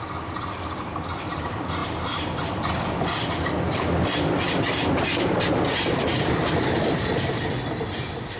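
V36 diesel locomotive running as it approaches and passes close by, with a second locomotive in tow. Engine and wheel noise swell to a peak about five and a half seconds in, then fade as it moves away.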